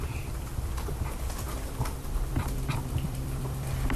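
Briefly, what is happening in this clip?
Room noise.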